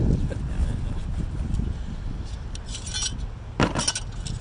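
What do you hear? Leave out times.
Metal solar-panel mounting bracket pieces clinking and clattering as they are handled and laid on a cardboard box, a few sharp clinks. Wind rumbling on the microphone.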